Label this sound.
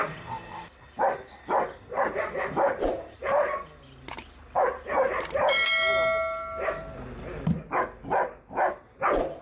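dog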